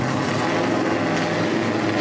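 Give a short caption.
LS V8 engine in a Nissan 240SX running at low revs while the car creeps forward.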